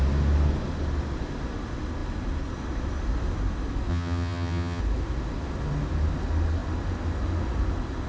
Dešne breg, Maribor, Slovenia - maribor2012 landmark: cona f
June 2012